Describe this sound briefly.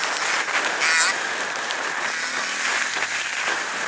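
Steady rush of wind noise buffeting a camera mounted on a trail-riding dirt bike, with the bike's engine faint underneath.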